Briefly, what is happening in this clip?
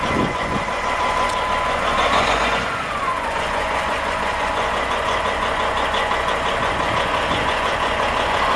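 Diesel semi tractor's Detroit Diesel Series 60 inline-six engine running as the truck moves slowly.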